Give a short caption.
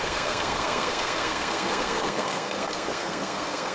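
Shallow rocky brook running over stones.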